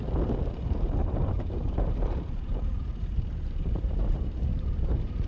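Boat's outboard motor running steadily at trolling speed, with a low rumble of wind on the microphone.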